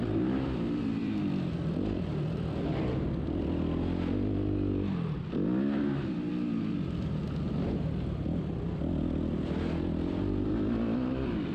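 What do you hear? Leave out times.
Motocross bike engine revving hard and easing off again and again.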